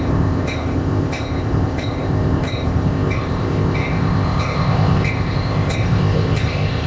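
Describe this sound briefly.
Metra F40PH diesel-electric locomotive running under power as it pulls its train past, the engine drone growing louder.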